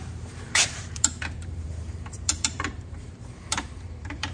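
Steel wrench on the nut of the aftercooler's V-band clamp, giving scattered metallic clicks and ticks as it is turned and reset. A steady low hum runs underneath.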